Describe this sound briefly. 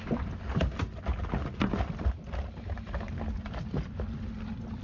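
Fishing boat's engine running steadily, with many scattered knocks and clatters of gear and footsteps on the deck.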